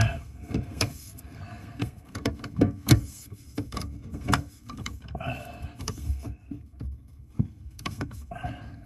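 Basin wrench clicking and knocking against a faucet's mounting nut under a sink while the nut is tightened: a run of irregular sharp metal clicks.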